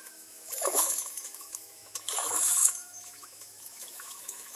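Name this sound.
water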